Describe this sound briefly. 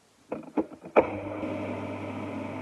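Personal bullet-style blender.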